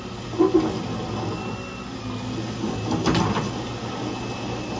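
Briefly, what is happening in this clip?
Volvo ECR145 EL excavator's diesel engine running steadily under load, with several spells of scraping and clattering as its bucket tears up and drops slabs of asphalt paving.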